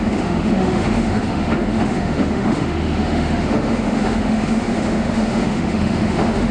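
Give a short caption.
Diesel engine of a Kobelco Yutani crawler excavator running steadily under load as the boom and bucket dig into dirt, with a few brief dips in level along the way. The engine has just been rebuilt, and the digging is its load test.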